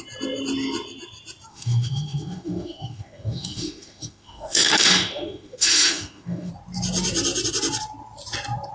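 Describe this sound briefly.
Pencil drawing on paper: a string of short, sharp scratchy strokes, some in quick pairs.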